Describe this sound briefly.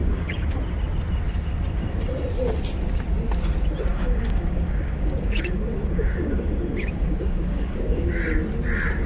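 Domestic pigeons cooing in a loft.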